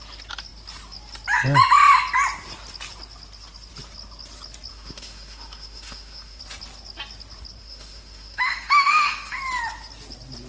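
A rooster crowing twice, about one and a half seconds in and again about eight and a half seconds in, the second crow trailing off in falling notes. A steady high buzz of insects runs underneath.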